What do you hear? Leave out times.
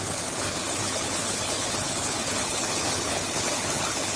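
Pan of chicken cutlets and stewed cabbage, carrot and onion simmering with a soft, steady sizzle, a faint low hum underneath.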